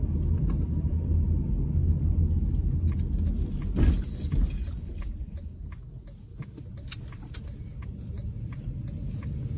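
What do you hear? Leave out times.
Car driving, a steady low rumble of engine and road noise with scattered light clicks and rattles.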